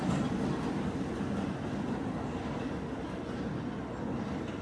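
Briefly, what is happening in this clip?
R68 subway train moving along the platform: a steady rumble of wheels with clattering over rail joints.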